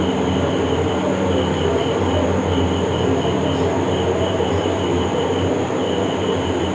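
Insects chirring in the background, a high trill that comes in repeated pulses, over a faint steady hiss.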